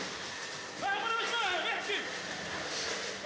Hatotzeret 158 Jerusalem, Abady factory - Night shift in cookies factory - Abady
This is the sound of machines for cookies packaging and people working in the factory of Abady, a known cookies company in Israel.